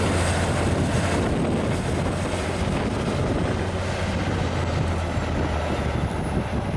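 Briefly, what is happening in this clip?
Heavy-haul tractor unit's diesel engine pulling a heavy steel-tank load up a steep grade: a steady low drone at constant pitch.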